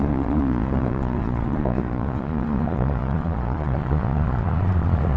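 Road traffic: a vehicle's engine passing, its pitch falling slowly, over a steady low rumble.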